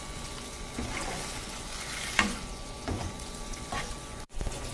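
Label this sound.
cooking pan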